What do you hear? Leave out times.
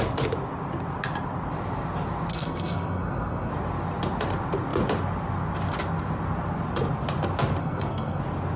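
Scattered light clicks and knocks of small objects being handled, over a low steady hum.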